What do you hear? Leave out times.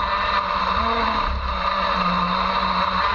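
Onboard sound of a KZ-2 shifter kart's 125cc two-stroke engine at racing speed, its pitch rising and falling as the driver accelerates, brakes and shifts through the corners.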